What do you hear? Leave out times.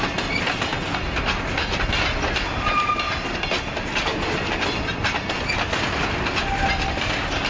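Freight train of covered hopper cars rolling past close by: steady rumble and clatter of steel wheels over the rail joints, with a few short high squeals.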